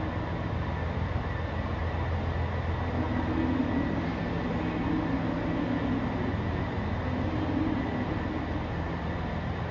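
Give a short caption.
Diesel engines of a JR Hokkaido limited-express railcar train running steadily with a low hum.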